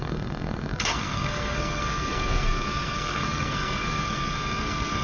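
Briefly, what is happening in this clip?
Kodak portable photo printer printing a photo.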